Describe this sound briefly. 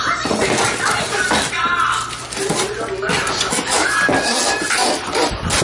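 Plastic packaging crinkling and rustling while the parts of a new handheld vacuum are unpacked, with a few light knocks as pieces are set down.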